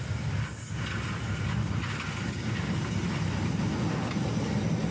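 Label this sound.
freight train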